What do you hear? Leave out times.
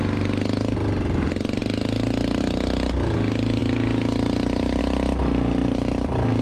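Engine of a small motorized outrigger boat running under way, with the wash of its wake.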